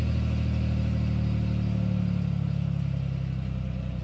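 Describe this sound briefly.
1989 Chevrolet Celebrity's 2.8 L V6 in reverse with the throttle held, running at raised rpm smoothly, the idle misfire gone.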